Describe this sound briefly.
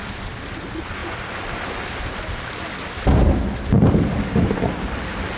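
Aerial fireworks shells bursting over the sea.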